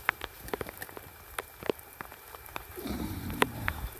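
Scattered sharp metal clicks and clinks as a trap setter is worked against the steel springs and jaws of a body-grip trap to open it. A soft, low rustle comes about three seconds in.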